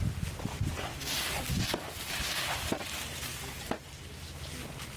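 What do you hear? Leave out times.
Dry grass stems rustling and crackling as they are gathered and laid over a canvas tarp, with scattered sharp snaps of stems early on.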